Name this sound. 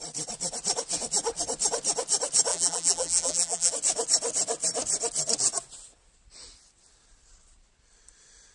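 hand saw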